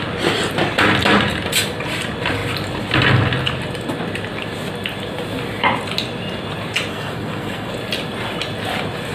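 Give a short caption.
Eating by hand from a steel plate: fingers scraping and picking at rice and fried food on the metal plate, with wet chewing and mouth sounds. Irregular small clicks and scrapes, with a few louder taps.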